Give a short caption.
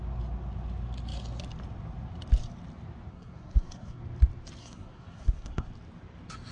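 Knife cutting and scraping along the backbone and rib bones of a golden tilefish while it is filleted on a cutting board: irregular crunching, squishing strokes with a few low knocks against the board.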